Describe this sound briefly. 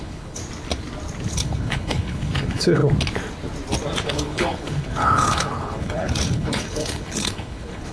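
Poker chips clicking against each other, faint and irregular, as a player fiddles with a stack of chips.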